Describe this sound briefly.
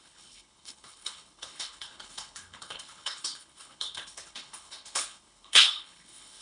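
Hands massaging bare shoulders and upper arms: skin rubbing with a scattering of sharp pats and clicks.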